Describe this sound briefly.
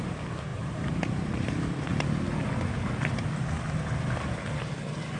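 Motorcycle engine running steadily under way, with wind noise on the microphone over a low rumble.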